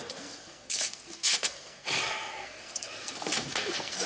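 A wooden door being opened: sharp latch clicks and knocks in the first second and a half, a brief rustling stretch about two seconds in, then two more knocks near the end.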